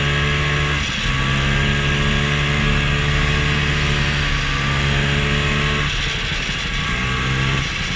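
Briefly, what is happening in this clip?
Old snowmobile engine running under way, heard from on board, its pitch rising and falling repeatedly with the throttle over a steady hiss.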